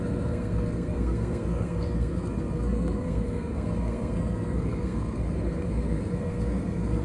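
Steady drone of running machinery: a low rumble with a constant mid-pitched hum, unchanging throughout.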